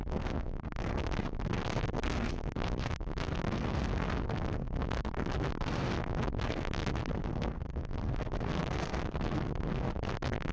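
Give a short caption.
Loud, constant wind rush and rumble on the microphone of a bicycle-mounted camera while riding along a rough lane.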